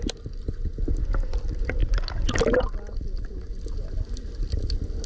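Water heard through a submerged camera: a steady low rumble with scattered clicks and crackles, and a louder gurgle about two and a half seconds in.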